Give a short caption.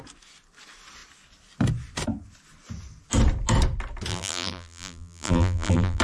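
Demolition of a wooden boat's cabin joinery: a long run of sharp knocks, thuds and cracks as panels and trim are struck, pried and wrenched loose, some blows in quick runs and some spaced out.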